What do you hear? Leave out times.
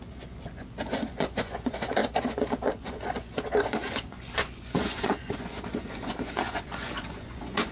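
Hands opening a cardboard shipping box and handling its packaging.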